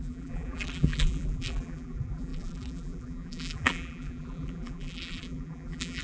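Metal fork pressing and scraping over raw fish fillets on a paper plate, spreading ground pepper: soft scattered scrapes and light taps, with sharper clicks about a second in and near four seconds in, over a low steady hum.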